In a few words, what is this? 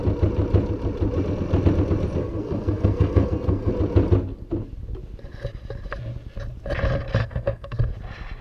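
sewing machine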